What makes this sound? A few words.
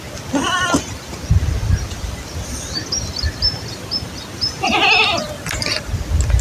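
goat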